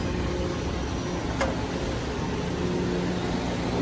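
Metro-North M3A electric multiple-unit train humming steadily while it stands at the platform with its doors open, with one sharp click about one and a half seconds in.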